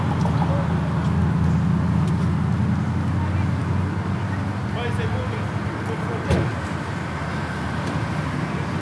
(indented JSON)
{
  "title": "Nida, Lithuania - In Front of the Administration",
  "date": "2016-07-26 17:29:00",
  "description": "Recordist: Anita Černá\nDescription: In front of the Municipal Administration building. People talking, cars and bikes passing by. Recorded with ZOOM H2N Handy Recorder.",
  "latitude": "55.30",
  "longitude": "21.01",
  "altitude": "2",
  "timezone": "Europe/Vilnius"
}